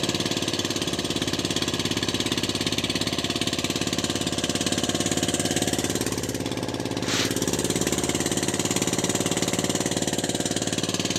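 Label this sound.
boat engine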